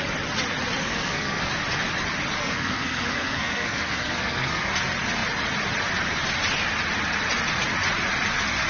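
Tunnel automatic car wash running: a steady hiss of water spraying onto a car, mixed with machinery noise.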